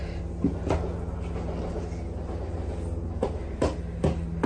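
Light taps and clicks of a spoon and a metal tin lid handled by a toddler, two about a second in and four quick ones near the end, over a steady low hum.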